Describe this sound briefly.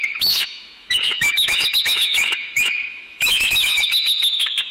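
Bald eagle calling.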